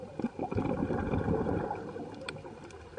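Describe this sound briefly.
Scuba diver breathing through a regulator, heard underwater.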